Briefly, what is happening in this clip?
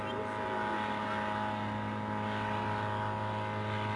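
Gyrocopter's engine and propeller droning steadily in flight, the sound swelling and easing slightly.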